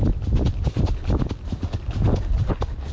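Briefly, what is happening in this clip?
A Paso Fino horse's hooves crunching through deep dry fallen leaves at a quick, even gait, a steady run of rustling footfalls over a low rumble.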